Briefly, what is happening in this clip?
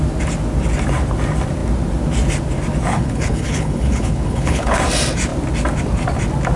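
Felt-tip marker pen writing by hand on a small piece of paper: short, irregular scratching strokes with brief pauses between them.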